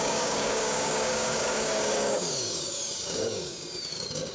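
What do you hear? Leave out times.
Pro Street drag motorcycle doing a burnout.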